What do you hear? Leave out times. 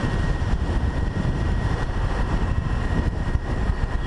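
Steady wind rumble and road noise from riding a Honda Navi through city traffic.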